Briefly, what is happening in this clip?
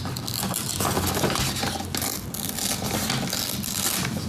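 A sheet of paper being torn by hand into a rectangle, with irregular short rips and crinkles as it is pulled and handled.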